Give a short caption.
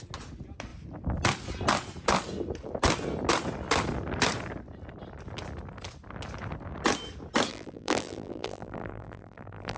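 Pistol gunfire in fast strings.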